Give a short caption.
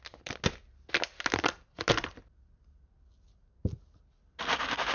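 Kit parts being handled and set down on a hard surface: a series of sharp clicks, clinks and knocks with bursts of plastic bag crinkling.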